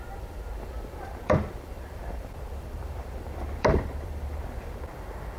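Two sharp thunks about two and a half seconds apart: a heavy throwing knife (Cold Steel Perfect Balance Thrower) striking a wooden target, each hit with a short ring.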